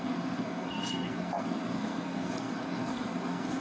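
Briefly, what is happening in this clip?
Slotted spatula stirring and scraping minced beef and chopped vegetables in a nonstick frying pan, over a steady background hum.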